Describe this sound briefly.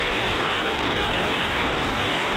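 Ford Focus driving along a country road: loud, constant road and engine noise with no letup, overdriven on the recording.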